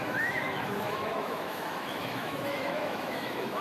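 Crowd hubbub: many voices talking and calling out at once, steady throughout, with a brief sharp sound right at the end.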